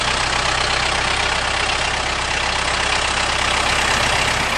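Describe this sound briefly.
Farm tractor's diesel engine running steadily while its front-end loader lifts a large square straw bale.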